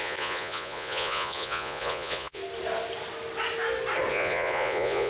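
Wolfdog puppy crunching a raw chicken neck, with quick small cracks of bone and gristle. After a short break, a puppy's voice is heard for about a second and a half near the end.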